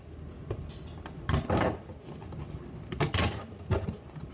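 Stiff cardboard punchboard from the Catan board game being flexed and pieces pressed out of it: two short clusters of cracking snaps about a second and a half apart.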